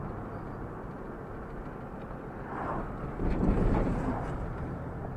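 Steady engine and tyre noise inside a moving car's cabin. About three seconds in, a louder whoosh rises and fades as an oncoming car passes.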